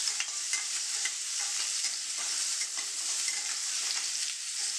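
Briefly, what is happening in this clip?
Boiled potato pieces frying in hot mustard oil in a stainless steel kadai: a steady sizzle, with a metal spatula scraping and tapping the pan now and then as the pieces are turned.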